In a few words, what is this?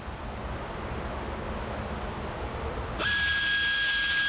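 air tool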